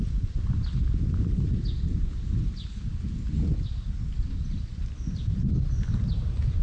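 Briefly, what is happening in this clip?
Footsteps of someone walking with a handheld camera.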